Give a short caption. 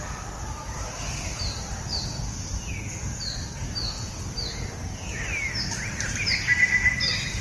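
Forest birdsong.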